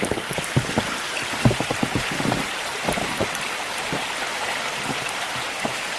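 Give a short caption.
Footsteps crunching in snow in two bouts of walking, over a steady rushing hiss.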